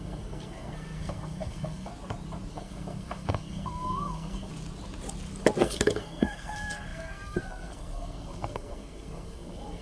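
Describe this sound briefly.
Chickens clucking.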